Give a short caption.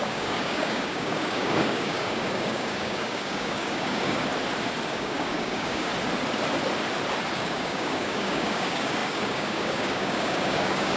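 Steady rush of sea water and wind around a sailing yacht under way, swelling a little now and then with the waves.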